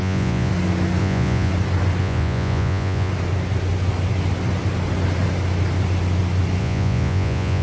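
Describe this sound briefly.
A ship's engine drones as a steady deep hum, with wind rushing on the microphone and the churning wake behind the ship.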